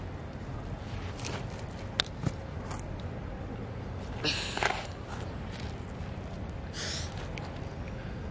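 A girl breathing hard in distress: a few short, loud breaths, about two seconds apart, over a steady outdoor rumble. Two sharp clicks come about two seconds in.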